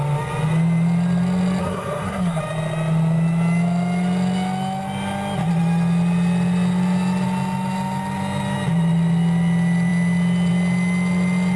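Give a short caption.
Race car engine heard from inside the cabin, rising in pitch as it accelerates up through the gears, holding a long high pull on a straight.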